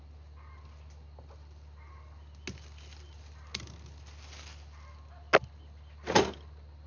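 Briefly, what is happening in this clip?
Hand shears snipping at leucena branches, about a dozen sharp clicks at irregular intervals.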